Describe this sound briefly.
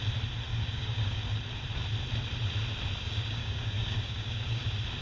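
Motorcycle engine running steadily while riding at road speed, with wind rushing past the bike.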